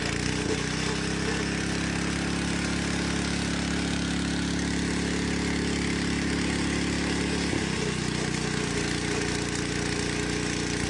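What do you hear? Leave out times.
Small petrol engine of a hydraulic power pack running steadily while it drives a weld trimmer shearing the excess metal off a fresh thermite rail weld. Its pitch shifts slightly a few times.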